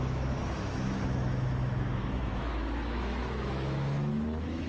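Semi-truck diesel engines pulling away. The engine note climbs steadily in pitch as a tractor accelerates close by, then drops off about four and a half seconds in.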